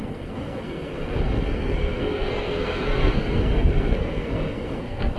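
Kymco Like 200i scooter under way in city traffic: a steady low rumble of engine and wind noise, louder between about one and a half and four and a half seconds in.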